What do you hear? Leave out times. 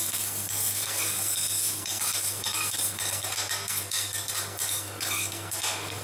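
Metal teppanyaki spatulas scraping and tapping on a steel griddle as they chop and mix green onion and fried garlic.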